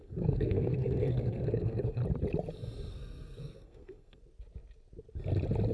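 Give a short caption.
Scuba diver breathing through a regulator underwater: short hissing inhales alternating with long bubbling exhales, several breaths in a row.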